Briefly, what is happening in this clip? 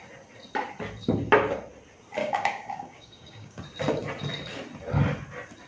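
A German Shepherd puppy and a Border Collie playing tug with a toy, making a run of short, irregular dog sounds.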